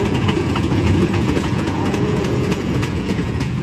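A children's dragon-shaped mini train ride running round its small circular track, its wheels clacking and rattling over the rail joints.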